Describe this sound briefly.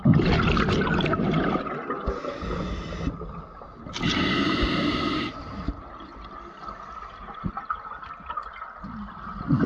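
A scuba diver breathing through a regulator underwater.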